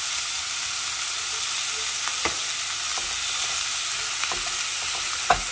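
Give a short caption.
Raw ground beef sizzling steadily in an oiled nonstick skillet.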